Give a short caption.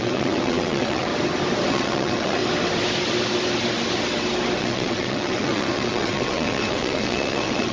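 Plastic sheet extrusion line running: a loud, steady machine drone of motors and blowers with several steady hums in it, its upper hiss swelling and easing now and then.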